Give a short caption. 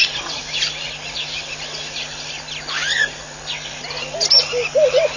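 Knob-billed ducklings peeping, many rapid high-pitched peeps.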